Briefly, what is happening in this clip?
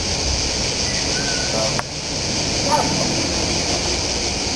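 Steady, high-pitched chorus of singing insects.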